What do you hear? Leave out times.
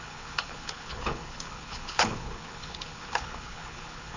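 Leaves being snapped off a raw cauliflower head by hand: scattered crisp snaps, about five.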